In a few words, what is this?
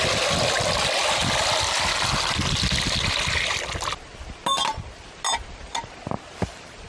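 pouring water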